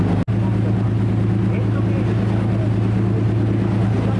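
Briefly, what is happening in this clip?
A sightseeing cruise boat's engine heard from on board, running with a steady low drone under a wash of water and wind noise.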